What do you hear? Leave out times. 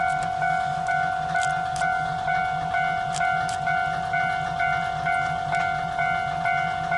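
Railway level-crossing warning bell ringing in a fast, even repeating rhythm, over the idling diesel engine of a KiHa 22-type railcar.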